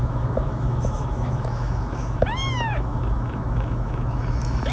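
Young British shorthair kitten mewing: two short high mews about two and a half seconds apart, each rising then falling in pitch.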